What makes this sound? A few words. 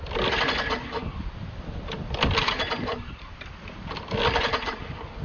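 lawnmower engine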